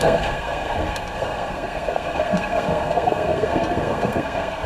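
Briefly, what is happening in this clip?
Swimming-pool water splashing and gurgling around a camera at and below the surface as swimmers stroke and kick past. There are several sudden louder splashes.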